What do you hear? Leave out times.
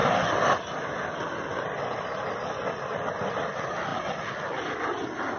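Propane torch burner, the large weed-burner kind fed from a propane tank, running with a steady rushing roar as it chars the wood of a chair.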